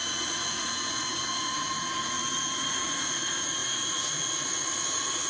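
ELIICA's 80-horsepower electric motor running on a test bench, giving a steady high-pitched whine over a low hum.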